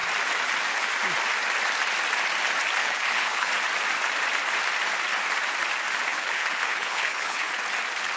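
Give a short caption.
Audience applauding.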